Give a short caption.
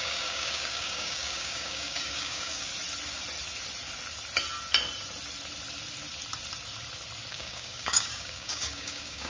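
Red chilli powder and spices sizzling in hot oil in a stainless steel pot while a wooden spoon stirs them, the chilli roasting in the oil. The sizzle slowly dies down, broken by a few sharp taps of the spoon against the pot.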